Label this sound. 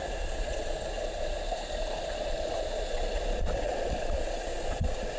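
underwater noise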